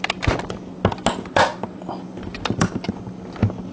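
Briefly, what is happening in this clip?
Irregular clicks and knocks of a restored IBM PC (5150) keyboard's case being handled, with its height and tilt adjustment locks being worked.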